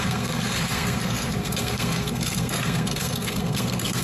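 A metal spoon scooping small annatto seeds out of a plastic packet, faint irregular ticks and rattles over a steady low hum.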